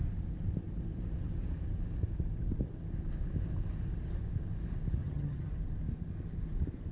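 Wind buffeting the microphone aboard a sailboat under way: a loud, uneven low rumble with a steady hiss of wind and water above it.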